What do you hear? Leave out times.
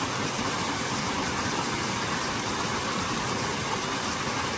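Mountain stream rushing: a steady, unchanging wash of water noise.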